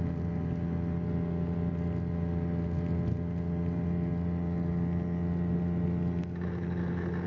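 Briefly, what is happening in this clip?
Vespa PX 125 scooter's single-cylinder two-stroke engine running steadily under way.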